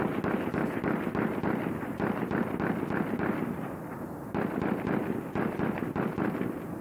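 Very loud rapid gunfire from another shooter, a few shots half a second in two long strings with a short pause about three and a half seconds in, fading away near the end.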